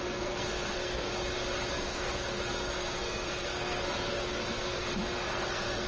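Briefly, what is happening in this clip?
Steady electric motor hum with a constant low tone.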